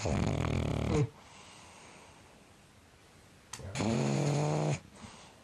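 Pug snoring twice, two long rasping breaths each about a second long, the second starting about four seconds in, while it sits relaxed under a neck massage.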